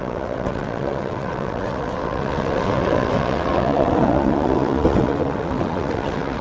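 Streamlined recumbent bikes and trikes rolling on a paved track, a steady rushing rumble of tyres and fairings that swells about halfway through as the pack comes nearer.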